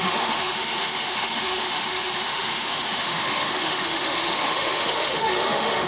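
Cordless drill driving a screw into the thermostat's mounting bracket, running steadily for about six seconds and stopping shortly before the end.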